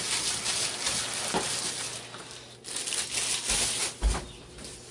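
A plastic-gloved hand rubbing seasoning into a raw steak: crinkling of the plastic and wet squishing of the meat for about two seconds, with a sharp click partway through. After that come a few soft, dull thumps.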